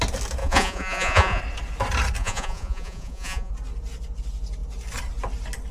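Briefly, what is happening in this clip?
Small clicks, knocks and scrapes of gloved hands and pliers working the wire connectors on a furnace fan relay control board.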